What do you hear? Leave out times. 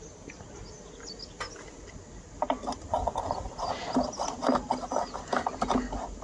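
Gloved hands knocking and clicking against the plastic gear tray and housing of a Philips Iridium streetlight.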